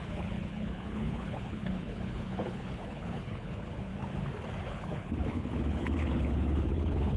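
Wind buffeting the microphone over open sea, with a low motor hum underneath that gets louder from about two-thirds of the way through.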